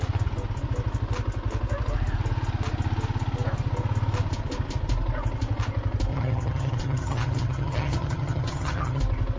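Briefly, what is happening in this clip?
Yamaha Sniper 150 underbone motorcycle, a single-cylinder four-stroke, running at low speed over a rough, rocky dirt path, with a steady low rumble and frequent rattling knocks as the bike jolts over the bumps.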